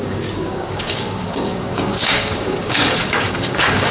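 Paper sheets being handled and peeled off a wall, rustling and crackling in a run of short sharp sounds that start about one and a half seconds in.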